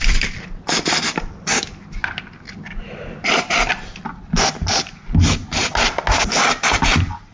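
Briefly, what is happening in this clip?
Aerosol can of spray grease hissing in many short squirts onto a car door lock.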